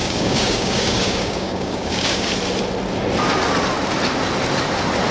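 Strong blizzard wind blowing in gusts and buffeting the microphone. A faint steady hum underneath stops about three seconds in.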